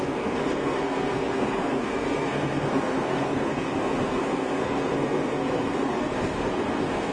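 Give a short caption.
Tobu 5700-series electric train running at speed, heard from the front cab: a steady rumble of wheels on the rails with a hum from the running gear.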